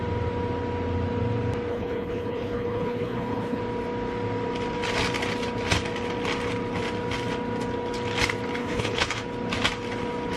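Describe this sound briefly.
A sheet of paper crinkling and crackling as hands fold it around a sandwich.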